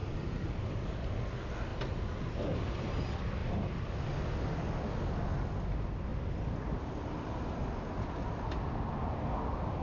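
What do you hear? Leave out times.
Steady rush of wind and road noise on a bicycle-mounted action camera riding through city traffic, with cars passing alongside.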